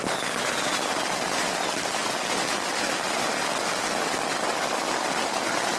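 Strings of firecrackers going off in a dense, rapid crackle of countless small bangs. It starts abruptly and keeps up without a break.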